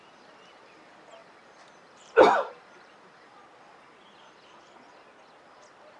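A single loud cough about two and a half seconds in, over a quiet outdoor background with faint bird chirps.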